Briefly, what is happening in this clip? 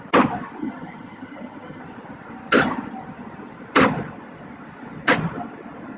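Kitchen knife chopping carrots.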